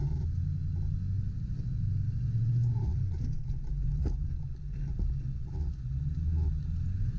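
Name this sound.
diesel engine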